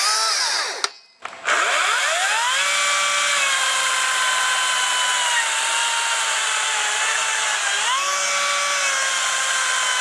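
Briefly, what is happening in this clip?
Cordless electric chainsaws running at full speed through a 6-inch log: a loud, high motor-and-chain whine whose pitch sags as the chain bites under load and climbs back as it frees.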